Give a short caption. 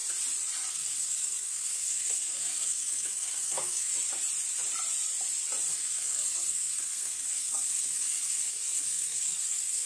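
Chopped vegetables (bitter gourd, carrot, green beans, eggplant and papaya) frying in oil in a non-stick kadai, with a steady sizzle. A spatula stirs and scrapes them against the pan in short, irregular strokes.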